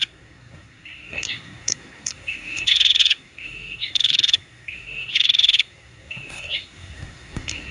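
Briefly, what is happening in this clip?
Female prenjak, a tailorbird, calling over and over.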